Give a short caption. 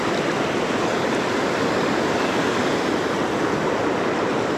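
Whitewater river rapids rushing steadily over boulders.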